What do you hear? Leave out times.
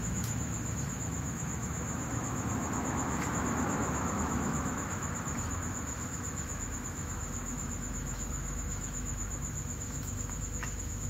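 Crickets trilling on one steady high-pitched note, with a low rumble underneath and a few faint clicks.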